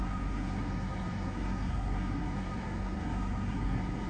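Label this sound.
backup alarm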